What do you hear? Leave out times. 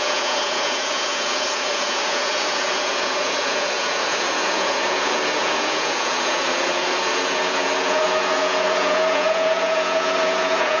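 Homemade propane-fuelled gas-turbine jet engine running: a loud, steady rushing noise with a faint whine.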